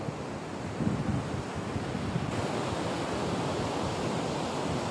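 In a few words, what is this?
ocean waves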